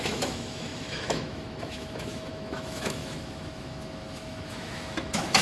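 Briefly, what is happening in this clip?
Comarme GEM X350 automatic random-size case taper running with a steady hum and scattered clicks and knocks.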